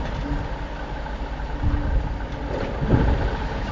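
Homemade belt-driven tube rolling machine running with a steady low rumble as steel tube is pulled through its rollers on the final bending pass. There are scattered knocks and creaks from the tube in the rollers, and a louder spell a little past the middle.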